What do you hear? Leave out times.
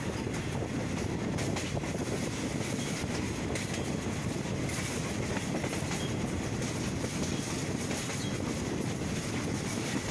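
A train running at speed, heard from inside the carriage: a steady rumble of wheels on the rails, with a clack from the rail joints now and then.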